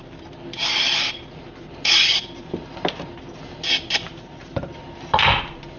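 Veg-tan leather strap being drawn through a wooden strap cutter's blade, slicing a thin strip off its edge with a short scraping sound on each pull. Four pulls, the last one sharper and louder.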